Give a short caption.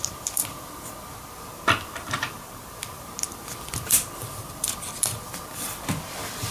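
Plastic K'nex connectors and rods being handled and snapped together.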